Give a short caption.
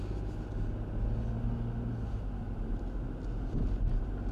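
Car cabin noise picked up by a dashcam's microphone while driving: a steady engine and road rumble.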